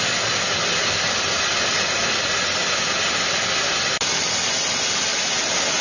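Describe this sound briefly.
Steady jet aircraft noise in flight: a dense, even rush of engine and airflow as heard aboard the chase aircraft.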